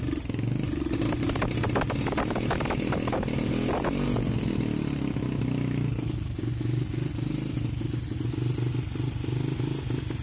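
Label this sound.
motorcycle engine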